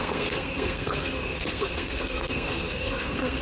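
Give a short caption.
Forest insects droning steadily in several high tones, with scattered short clicks and chirps over the top.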